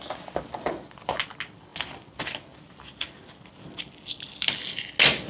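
Adhesive tape being pulled off the roll and torn into short strips: scattered small crackles and rips, a short pull about four seconds in, and one sharp loud tear about five seconds in.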